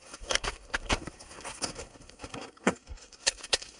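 Hands unpacking a cardboard comic-book mailer and a plastic-wrapped stack of comics on a table: cardboard and plastic wrap rustling, with several sharp taps and knocks.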